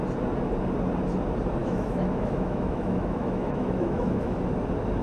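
Steady running rumble heard inside a Penang Hill Railway funicular car as it climbs the track, with indistinct voices in the background.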